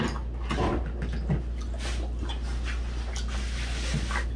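A sharp tap as a plate is set down on the table, followed by faint clicks of wooden chopsticks picking food from the plate.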